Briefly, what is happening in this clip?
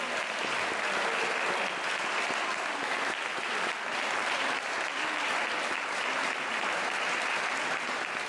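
Audience applauding steadily after a performance, a dense, even clapping.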